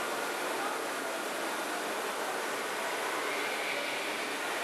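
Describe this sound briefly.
A steady, even rushing noise that does not let up, like running water or moving air.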